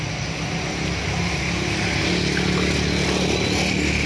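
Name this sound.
vehicle engine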